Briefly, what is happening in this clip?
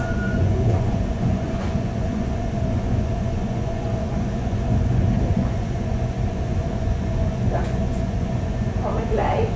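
Night-train passenger coach running along the track, heard from inside.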